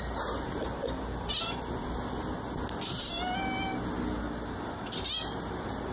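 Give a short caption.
Bengal cat chirping.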